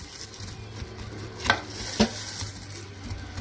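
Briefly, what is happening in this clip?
Kitchen knife cutting the rind off a whole pineapple: a run of irregular cuts and scrapes, many of them short and sharp.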